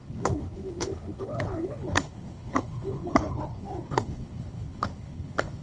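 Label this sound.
ticking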